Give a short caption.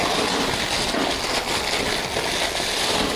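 Clear plastic bag crinkling and rustling as a toilet wax gasket is pulled out of it, with a few light crackles and handling knocks.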